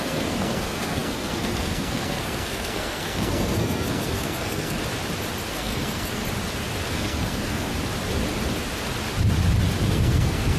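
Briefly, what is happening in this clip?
Steady rain with rolling thunder: low rumbles swell in a few times.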